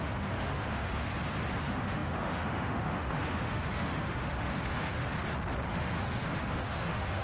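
Heavy sandstorm wind blowing steadily and hard, buffeting the microphone with a continuous rushing noise.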